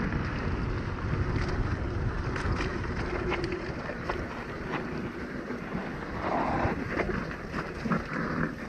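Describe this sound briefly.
Mountain bike riding down a dirt trail: knobby tyres crunching over dirt, leaves and loose stones.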